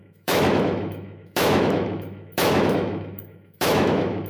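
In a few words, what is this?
rifle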